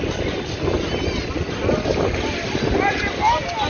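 Beach ambience: distant voices of children and other people calling out over a steady rush of wind on the microphone and surf.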